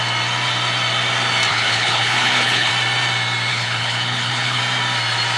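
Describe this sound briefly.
Aston Martin Valkyrie's naturally aspirated Cosworth V12 idling steadily.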